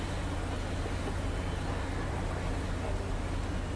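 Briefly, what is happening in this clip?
A ferry's engine running steadily with a low, even hum, under a constant rush of water and wind.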